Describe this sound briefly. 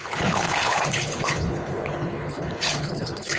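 Water splashing and sloshing in a stainless-steel pan as a hand stirs and lifts wet ponnaganti greens out during washing, with drips and a few light clicks.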